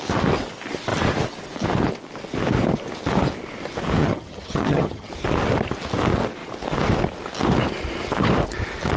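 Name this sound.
footsteps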